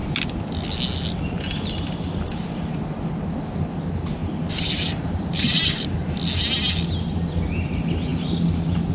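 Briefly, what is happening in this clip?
Fly-fishing tackle being handled.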